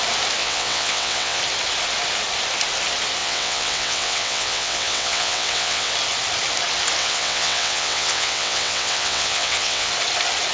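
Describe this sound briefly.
Steady rain: an even hiss with faint scattered ticks of drops.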